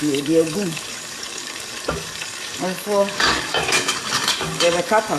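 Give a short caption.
Chicken drumsticks sizzling as they fry in oil in a pot, stirred and turned with a spatula.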